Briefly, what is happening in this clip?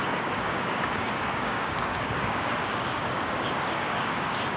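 Steady outdoor rushing noise.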